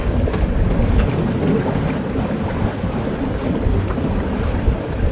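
Steady rush of water along a sailing boat's hull, with wind and occasional light splashes.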